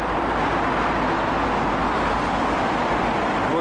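Riding noise from a Yamaha XT1200Z Super Tenere motorcycle under way: a loud, steady rush of wind and engine running.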